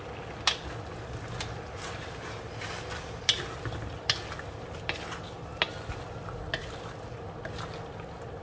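Wooden spatula stirring and tossing shredded red cabbage and eggplant in an aluminium wok, with irregular sharp knocks and scrapes of the spatula against the metal over a steady low hum.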